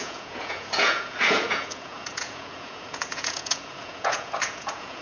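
Light clicks and short scrapes of hands handling a thin bent wire and pushing it into a foam form, coming a few at a time, loudest about one and a half seconds in.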